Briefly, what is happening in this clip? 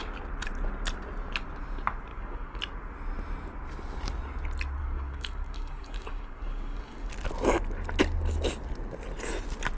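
Close-miked chewing and biting as a man gnaws meat off pork rib bones, with many small wet clicks and smacks of the mouth.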